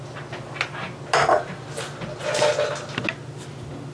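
Hands handling small objects on a tabletop, among them a cardboard firework tube: light taps and clicks, a sharper knock about a second in, and a short rustle near the middle.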